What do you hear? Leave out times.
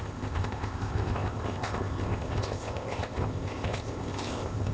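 Bachmann G-scale Thomas the Tank Engine model locomotive running on track and pulling trucks: a steady motor and wheel hum with many small clicks from the wheels crossing rail joints.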